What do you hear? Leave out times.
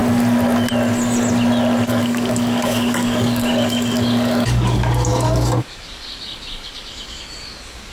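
Hot oil sizzling and crackling in a frying pan over a steady electric hum.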